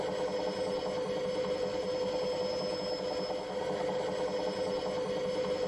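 Vertical frame saw (gang saw) from 1936 running with a fast, even reciprocating rhythm and a steady hum, unchanged throughout.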